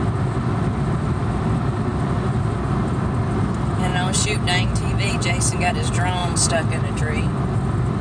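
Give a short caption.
Steady road and engine noise of a Chevrolet Spark cruising at highway speed, heard inside the cabin as a continuous low rumble, with voices now and then.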